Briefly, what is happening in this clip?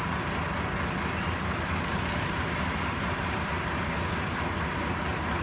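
Boat engine running at a steady speed: an even, low drone with no change in pitch or level.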